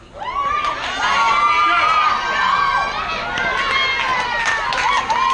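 A softball bat strikes the ball once with a sharp crack, and about half a second later a crowd of spectators and players breaks into loud, high-pitched cheering and shouting, with clapping in the last couple of seconds.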